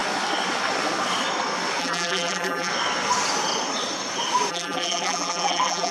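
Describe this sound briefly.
Forest ambience.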